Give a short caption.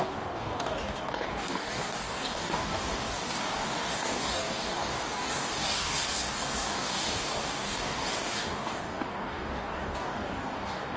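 Tennis rally on a hard court.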